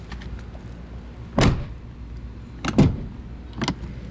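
Truck door shut and worked against tight new rubber weatherstripping: a solid thud about one and a half seconds in, then two more latch clunks, the last one lighter.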